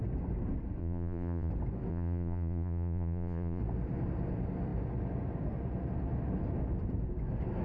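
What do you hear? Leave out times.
Steady cab noise from an HGV driving slowly on the move: diesel engine running under the low rumble of the tyres and cab.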